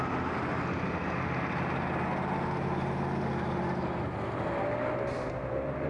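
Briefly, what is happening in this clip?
Street traffic heard from a bicycle: a car engine running close alongside over steady road noise.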